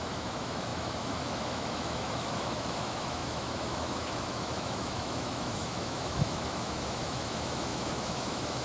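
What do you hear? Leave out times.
Outdoor ambience: a steady rushing hiss.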